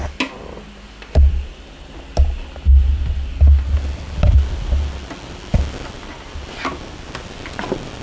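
Handling noises from a turntable and its cables being moved and set up on a table: scattered sharp clicks and knocks, with several dull low bumps in the first half.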